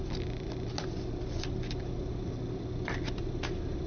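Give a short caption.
Trading cards in hard plastic top loaders being handled and set down: about seven sharp clicks and taps, scattered irregularly over a faint steady hum.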